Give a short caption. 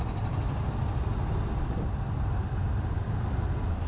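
Toyota Chaser's 1JZ-GTE turbocharged 2.5-litre straight-six running under way, heard from inside the cabin.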